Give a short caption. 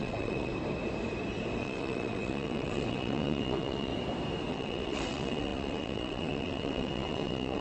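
R160 subway train departing the station and rolling past, a steady rumble of wheels on rail.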